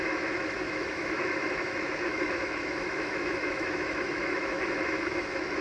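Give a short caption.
Icom HF transceiver's receiver hiss: steady 80-metre band static on single sideband, held within the narrow voice passband with a few faint steady tones in it. It is the sound of an open frequency between the operators' transmissions.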